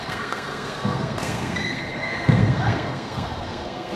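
Badminton play on a wooden sports-hall floor: dull thuds of players' feet landing, a sharp racket hit, and short high shoe squeaks, with a hall echo and background chatter.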